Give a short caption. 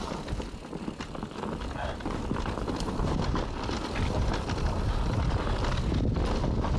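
Mountain bike descending a dirt trail: wind buffeting the handlebar-mounted microphone over the rumble of tyres on dirt and leaf litter, with frequent knocks and rattles from the bike over bumps.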